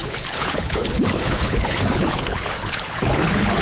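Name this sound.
canoe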